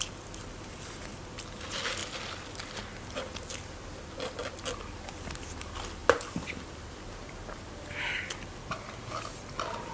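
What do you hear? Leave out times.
Close-miked chewing and crunching of crisp snack food, with irregular sharp bites and mouth sounds; the pastries are described as very crunchy.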